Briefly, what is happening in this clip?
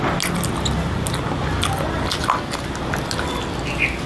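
Close-up eating sounds: wet chewing and sharp lip smacks as sauced grilled chicken wings are eaten by hand, with sucking of sauce off the fingers.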